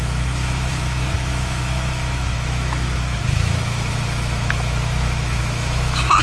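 A steady low mechanical hum, like an idling engine. Near the end, two short, sharp, louder sounds follow in quick succession.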